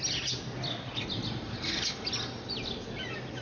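Small birds chirping: a series of short, high chirps that slide downward in pitch, with a faint steady low hum underneath.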